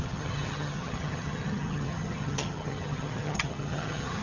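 Steady low background rumble with two sharp clicks about a second apart near the middle.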